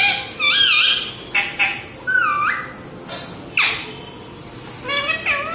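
Rose-ringed (Indian ringneck) parakeet vocalizing in a run of short, whistle-like calls that bend up and down in pitch, with a sharper squawk about three and a half seconds in.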